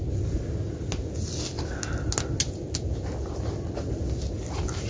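Dry willow kindling and wood shavings being handled and shifted: scattered light clicks and crackles over a faint low rumble, with one sharper click near the end.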